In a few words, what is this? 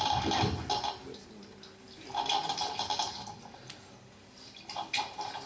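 pouring water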